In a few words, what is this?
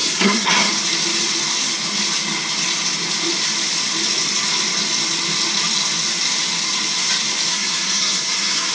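sink washing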